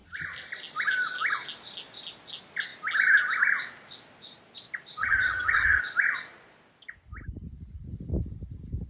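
A small bird calling in three bursts of quick chirps, over a steady high whine. About seven seconds in the calls and whine stop, and a low rumbling noise takes over.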